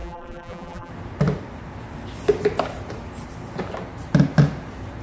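A handful of soft knocks and clicks from the plastic hose of a Bissell PowerForce Helix upright vacuum being handled and routed on the machine. The sounds come in short pairs, about a second or two apart.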